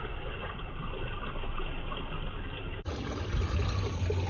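Pond water trickling and splashing steadily. The sound cuts abruptly about two and a half seconds in and comes back brighter, with more low rumble.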